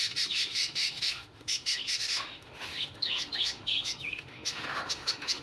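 Caged budgerigars chattering: a rapid string of short, high-pitched squawks and chirps, several a second, with brief lulls.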